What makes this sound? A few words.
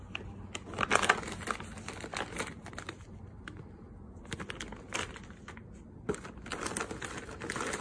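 plastic packaging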